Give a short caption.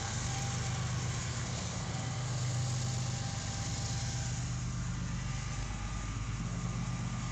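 Semi truck's diesel engine idling steadily close by, a strong low hum, with a freight train of loaded coal cars rolling past in the background.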